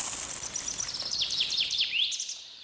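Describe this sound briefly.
Pebbles crunching and clattering in many quick rattles as hands dig into a gravel bed, with birds chirping in the background.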